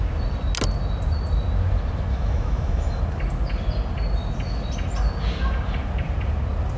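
Outdoor ambience: a steady low rumble with scattered short, high bird chirps, and a single sharp click about a second in.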